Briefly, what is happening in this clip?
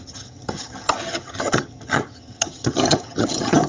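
Hard plastic radiator fan shroud and fan being worked off their electric motor by hand: irregular clicks, knocks and rubbing.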